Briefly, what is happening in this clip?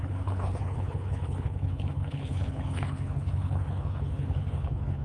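2017 Ram 1500 Rebel pickup's engine idling steadily, its exhaust giving a low rumble that grows slightly louder.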